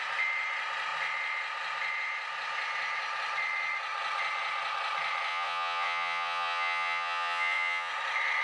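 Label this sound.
RC truck sound module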